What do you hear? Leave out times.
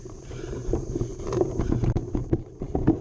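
Mountain bike ridden fast along a rough dirt trail: a steady rumble of wind and rolling tyres, broken by frequent knocks and rattles from the bike over bumps and rocks.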